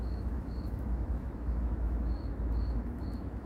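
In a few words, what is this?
cricket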